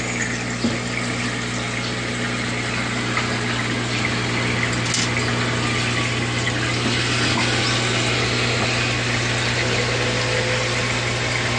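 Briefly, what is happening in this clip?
Overhead aquarium filter running: water trickling down through the stacked filter trays, over a steady low hum from the filter pump.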